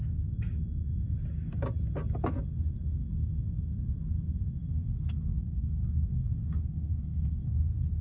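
Steady low hum of room noise, with faint clicks and rustling from wires and plastic parts being handled. A short cluster of clicks comes about one and a half to two and a half seconds in, and a few single small clicks follow later.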